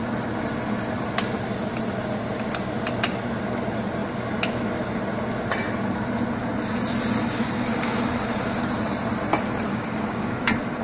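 Falafel deep-frying in hot oil in a saucepan, a steady sizzle, with a few light metal clicks from the falafel scoop.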